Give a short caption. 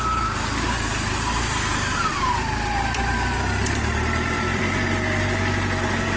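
Off-road 4x4 engine running and revving under load, with a high whine that wavers up and down in pitch throughout.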